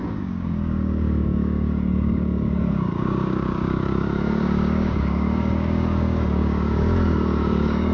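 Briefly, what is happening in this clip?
Dirt bike engine on a trail ride, heard close up.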